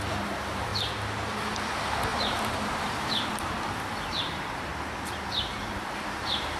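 A bird repeating a short, high, downward-sliding call about once a second, over a faint steady low hum.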